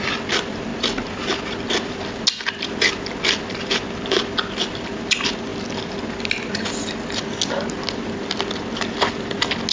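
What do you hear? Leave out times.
Close-miked eating: crisp crunching of raw cucumber sticks dipped in sauce.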